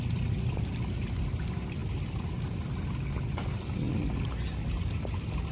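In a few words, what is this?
stream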